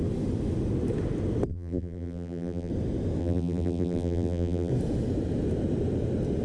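Wind buffeting the microphone: a loud, steady low rumble, with a brief lull about one and a half seconds in.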